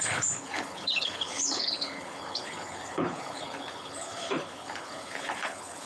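Small birds chirping and tweeting. A door is handled, with one sharp knock about three seconds in and a softer knock about a second later.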